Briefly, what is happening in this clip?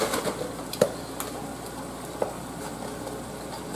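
Cabbage greens with bacon sizzling quietly in a hot pan, with a few light clicks as a carton of chicken broth is handled and uncapped.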